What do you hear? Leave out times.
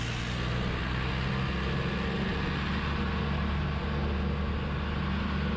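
Mahindra Arjun 555 tractor's diesel engine under way at full throttle.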